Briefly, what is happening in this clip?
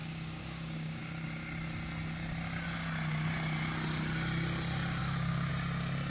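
Small ATV (quad bike) engines running steadily in a low drone as the quads circle a grass track.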